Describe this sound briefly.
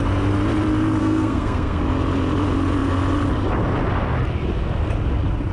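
Tekken 250cc enduro motorcycle engine running at a steady riding pace on a dirt forest trail, with wind on the microphone and a rushing noise throughout.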